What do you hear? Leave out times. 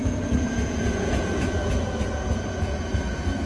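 ČD class 471 CityElefant double-deck electric multiple unit running past: steady whining tones from its electric traction equipment over the rumble of wheels on rail.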